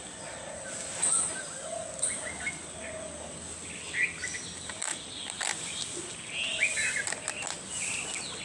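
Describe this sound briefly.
A squirrel gnawing and crunching hard toast.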